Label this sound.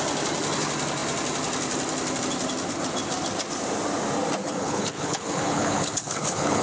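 embroidery machine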